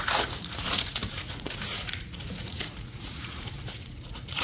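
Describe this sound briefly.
Clear plastic shrink-wrap being torn and peeled off a cardboard box by hand.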